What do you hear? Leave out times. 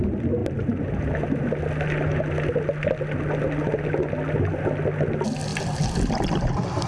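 Underwater recording through a dive camera housing.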